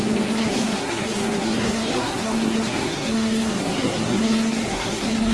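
Jewelry laser welding machine running just after start-up, its cooling fans and water pump giving a steady hum and hiss, with a low tone that wavers slightly.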